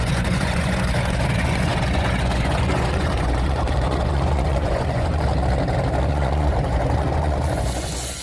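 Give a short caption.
A loud motor or engine running steadily with a deep, even hum.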